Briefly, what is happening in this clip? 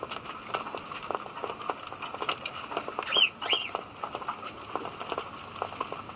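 Cockatiels pecking at loose seed on an aviary floor: a faint, steady patter of many small clicks.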